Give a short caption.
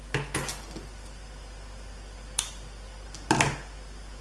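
Metal-bladed craft scissors handled and set down on a tabletop.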